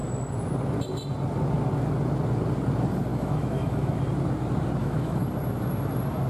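Steady street traffic noise of motorbikes and cars going past, with a low steady hum underneath and a brief click about half a second in.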